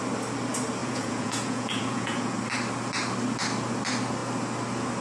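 A series of about nine sharp clicks, sparse at first, then louder and coming about two a second from about one and a half seconds in, over a steady low hum.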